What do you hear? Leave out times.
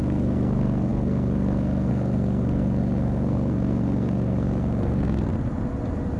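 Triumph Scrambler 1200 XC's 1200 cc parallel-twin engine running steadily at cruising speed.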